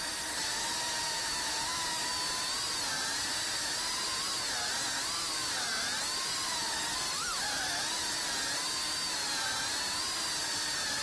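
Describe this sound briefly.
FPV drone's brushless motors and propellers whining, the pitch rising and falling constantly with throttle changes over a steady hiss of rushing air.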